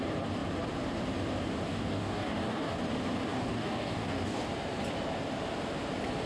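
Mercedes-Benz Citaro C2 Hybrid city bus standing still with its diesel engine idling: a steady low hum with a few constant tones and no change in revs.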